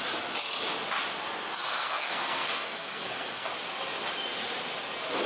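Motorcycle assembly-line factory noise: a steady mechanical din with short hissing bursts, the loudest about one and a half seconds in.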